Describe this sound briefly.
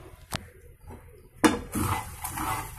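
A spoon stirring and scraping a dry mix of puffed rice, peanuts and roasted gram around a frying pan, the grains rattling against the pan.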